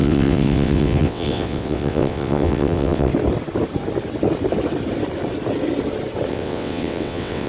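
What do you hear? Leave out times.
CNC router spindle running steadily with a whine made of several tones as its bit cuts grooves into a wooden panel.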